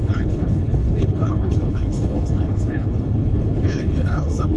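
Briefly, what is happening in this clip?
Steady low road and engine rumble inside a car cabin moving at highway speed.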